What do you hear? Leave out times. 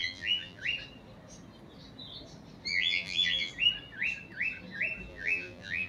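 A small bird chirping in runs of short, sharp chirps repeated at a steady pace, five runs in all with pauses between them.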